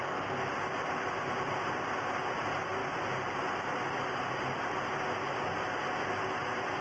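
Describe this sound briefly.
Steady machine noise from an automatic stud-welding installation.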